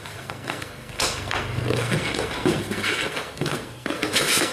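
Hands rummaging in a cardboard box and its cardboard insert: a scattered run of taps, knocks and rubbing, with a denser scraping rustle near the end.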